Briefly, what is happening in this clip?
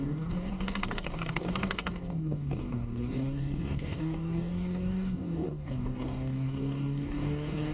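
SAAB 99 Turbo's turbocharged four-cylinder engine, heard inside the cabin: a steady low hum.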